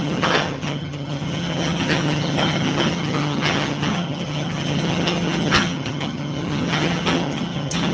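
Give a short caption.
Freight train of loaded container flat wagons rolling past at close range, a steady rumble with the wheels clacking sharply and irregularly over rail joints.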